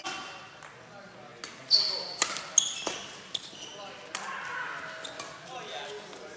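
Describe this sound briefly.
Badminton doubles rally: sharp cracks of rackets striking the shuttlecock.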